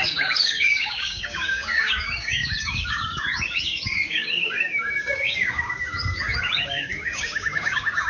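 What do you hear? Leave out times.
Several caged white-rumped shamas (murai batu) singing at once, a dense, unbroken run of varied whistles, trills and fast repeated notes.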